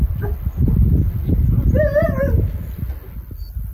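A dog gives one short, wavering whine about two seconds in, over a steady low rumble.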